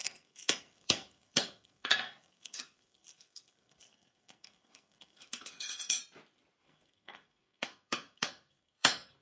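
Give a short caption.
Irregular light metallic clinks and taps of steel blacksmith's tongs and a square drift against a hot bar and the anvil.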